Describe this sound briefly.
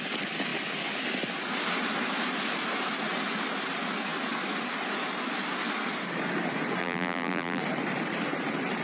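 Loud, steady storm noise of typhoon wind, rain and fast-flowing floodwater on phone microphones.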